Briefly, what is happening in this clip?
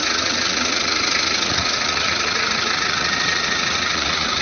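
A 2010 Hyundai Starex van's engine idling steadily during a test run after repair for overheating, with a steady whir over it. The engine is being checked for overheating with a newly fitted auxiliary fan, and the mechanic judges it to be running very smoothly.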